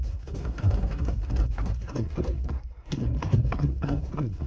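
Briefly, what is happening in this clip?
A 1.5-inch angled Chinex-bristle paintbrush scrubbing primer onto a door panel.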